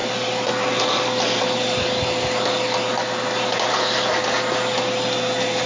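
Vacuum cleaner running steadily with a constant whine, its hose nozzle sucking dust out of the opened Roomba's chassis. There are a few light clicks as the nozzle knocks against the plastic.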